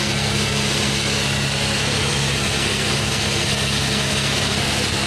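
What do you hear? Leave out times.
A boat's engine running at a steady speed, a constant low drone that does not change, under a steady rushing noise.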